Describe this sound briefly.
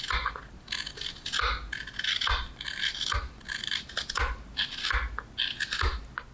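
Hook knife scooping shavings out of a wooden spoon bowl.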